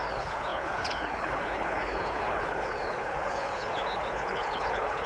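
Small birds chirping in many short, high, falling calls over a steady rushing noise from a PKP SU45 diesel locomotive still far off down the line. There is a brief low thump near the start.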